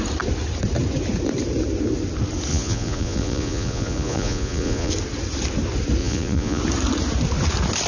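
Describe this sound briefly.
Rustling and brushing in long grass as dogs sniff around in it.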